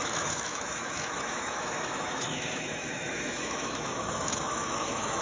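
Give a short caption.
Shark vacuum cleaner running steadily as its nozzle sucks up a pile of plastic beads, sprinkles and lint from carpet: an even rushing noise with scattered small clicks and rattles as the hard bits are drawn in.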